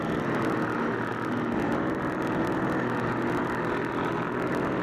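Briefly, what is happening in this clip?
Quad bike engine running beneath the rider, its pitch rising and falling with the throttle, under a steady hiss.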